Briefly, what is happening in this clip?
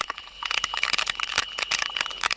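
Storm wind buffeting the microphone on a sailboat, a dense irregular crackle.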